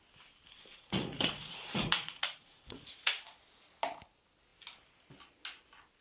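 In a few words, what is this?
debris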